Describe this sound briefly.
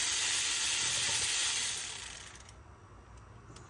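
A pressurized spray hissing in engine-bay work.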